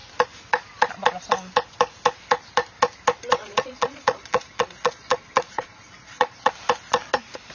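Cleaver chopping red chilies on a thick round wooden chopping board: a steady run of sharp knocks, about three a second, with a short pause about six seconds in.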